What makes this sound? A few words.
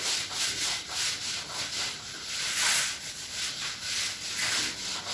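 whiteboard eraser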